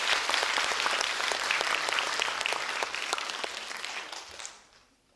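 An audience applauding, a dense patter of many hands that dies away near the end.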